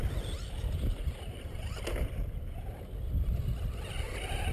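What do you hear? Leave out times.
Traxxas R/C truck's motor whining, its pitch rising and falling as the truck drives over the dirt track.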